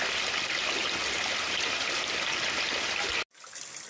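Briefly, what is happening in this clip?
Steady rain falling on a leafy shrub.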